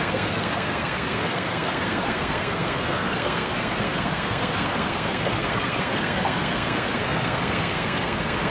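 A small forest stream running, a steady even rush of water.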